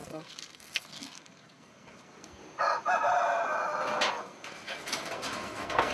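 A rooster crowing once, a single long call of about a second and a half starting about two and a half seconds in.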